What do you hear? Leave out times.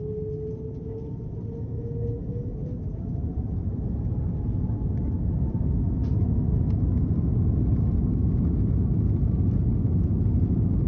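Airbus A330's jet engines spooling up to takeoff thrust, heard from inside the cabin behind the wing.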